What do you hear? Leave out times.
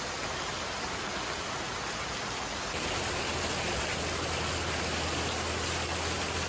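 Heavy rain falling steadily, a continuous hiss of downpour.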